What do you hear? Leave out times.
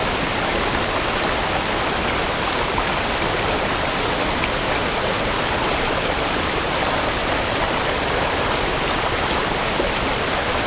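A steady, even rushing noise that never changes, with no distinct sounds within it.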